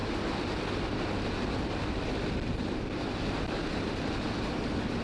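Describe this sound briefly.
Steady, loud wind and road noise from riding at highway speed on a motorcycle, with a constant low engine drone underneath.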